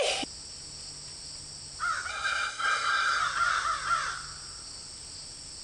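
Animal calls: one short, loud call that drops in pitch, then about two seconds later a softer, wavering, chattering call lasting about two seconds.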